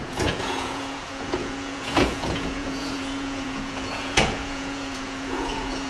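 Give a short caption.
Metal clanks and knocks from a leg extension machine's weight stack and frame.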